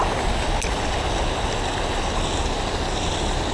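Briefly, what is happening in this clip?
Steady rush of a shallow, stony creek flowing.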